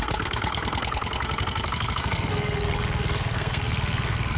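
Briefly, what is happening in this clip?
A small motor in a miniature model engine, driving a toy belt-driven crushing machine.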